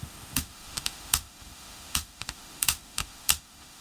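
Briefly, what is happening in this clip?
A #16 hobby knife blade scraping mold release marks off a small plastic model intake manifold.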